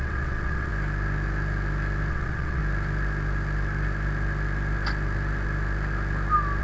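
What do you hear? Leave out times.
Steady electrical mains hum and hiss from the recording setup.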